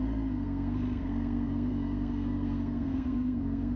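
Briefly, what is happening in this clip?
Yamaha R6's inline-four engine through an SC Project exhaust, running at steady revs with its pitch holding nearly level, without any big rev rises or drops.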